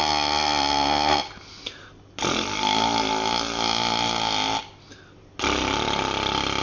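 Low lip buzzing through a brass mouthpiece fitted with a half flugelhorn lead pipe: three long, steady low notes separated by short breaths, a farting-like buzz. It is a gentle warm-up played with very little air pressure.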